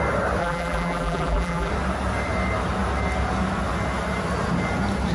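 Radio-controlled scale truck running, with a high beep repeating like a truck's reversing alarm over a steady low hum.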